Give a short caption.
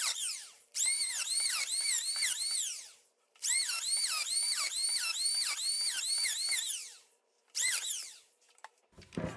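Handheld power tool cutting into a wooden block in several separate bursts.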